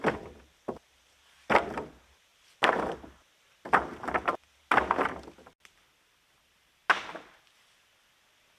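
Rough-sawn wooden boards dropped one after another onto a timber floor frame: about seven sudden wooden clatters and knocks at irregular intervals, some with quick double hits.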